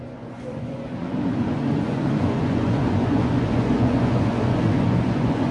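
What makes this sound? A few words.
box fan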